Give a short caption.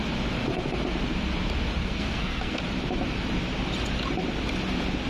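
Steady workshop background hiss and hum, with faint scattered taps and crinkles of cardboard being handled as an LED strip is pressed into a groove in a cardboard template.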